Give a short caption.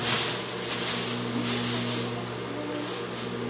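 Overlock sewing machine (serger) running steadily, a continuous electric-motor hum with the whir of stitching.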